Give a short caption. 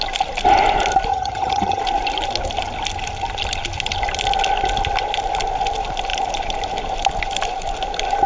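Underwater ambience picked up by a camera in its waterproof housing: a steady muffled water sound with many faint, scattered crackling clicks.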